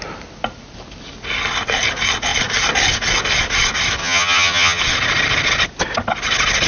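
Steel chisel back being lapped on a 1200-grit diamond sharpening plate: short back-and-forth strokes give a gritty rasp about three times a second. It starts about one and a half seconds in and stops briefly with a click near the end.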